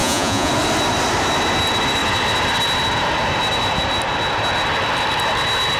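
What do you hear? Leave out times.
Jet engines of a Boeing 747-400 Freighter running as it taxis.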